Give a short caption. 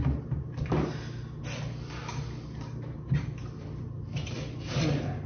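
Metal magazine parts of a Spanish M1916 Mauser rifle being worked into the action by hand: scattered clicks and short scrapes.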